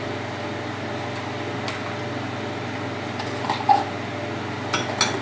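Steady low mechanical hum with a few light clicks of a spoon as cooking cream is scooped from a tub into a steel saucepan, the sharpest about four seconds in.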